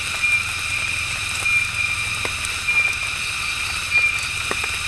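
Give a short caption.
Forest ambience: a steady, high-pitched insect drone over a soft hiss.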